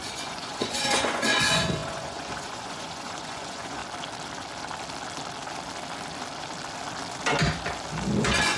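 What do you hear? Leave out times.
Rice stuffing simmering in a stainless saucepan, a steady bubbling hiss as the last of the water cooks into the rice.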